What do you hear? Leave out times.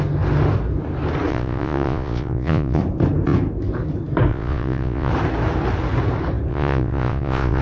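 Wet scrubbing of a soapy, foam-covered shag rug on a concrete floor, with a hand brush and gloved hands.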